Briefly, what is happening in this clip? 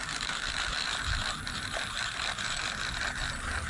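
Fishing reel being cranked, its gears whirring in long stretches broken by short pauses, as a small channel catfish is reeled in to the bank.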